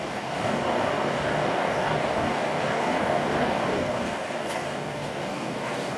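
Volvo B10M bus's underfloor six-cylinder diesel engine running at idle, heard from inside the passenger saloon. A louder spell of noise starts about half a second in and fades out about three and a half seconds in.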